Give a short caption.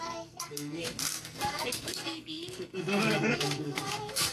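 Young children's voices chattering and calling out, without clear words, over repeated crackling and rustling of paper.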